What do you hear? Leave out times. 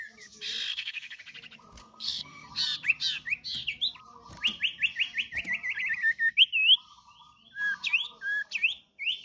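Common iora (cipoh) singing: quick runs of descending whistled notes, single rising and falling whistles, and a few short bursts of harsh chattering.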